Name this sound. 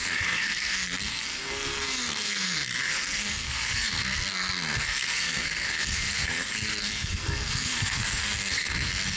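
grass trimmer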